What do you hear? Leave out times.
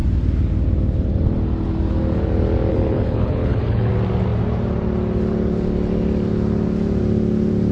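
Touring motorcycles passing on the road.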